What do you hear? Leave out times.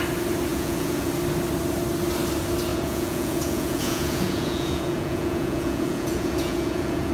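Cement roof tile making machinery running in a factory: a steady hum.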